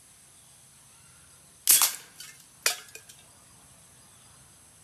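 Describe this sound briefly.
Homemade alcohol-fuelled gun made from cans firing with a sharp bang.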